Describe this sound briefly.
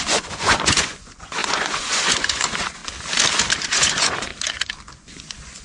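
Footsteps crunching in trampled snow, with irregular rustling and handling noises and a few sharper clicks.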